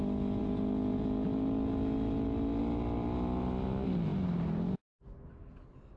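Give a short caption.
Yamaha YZ250 two-stroke dirt bike engine running while riding, loud and steady.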